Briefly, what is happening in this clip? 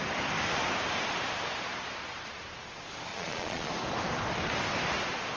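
Sea waves breaking and washing onto a shore.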